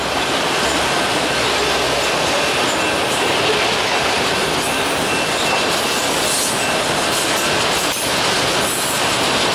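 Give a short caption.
Freight train of autorack cars rolling past close by: a steady, loud noise of wheels on rail with a faint, thin, high squeal from the wheels held throughout.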